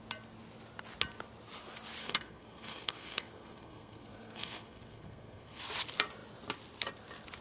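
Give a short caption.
Irregular crackling, clicking and small squeaks as sun-softened, jelly-like adhesive peels apart while the glass safety lens is prised up off a color CRT face.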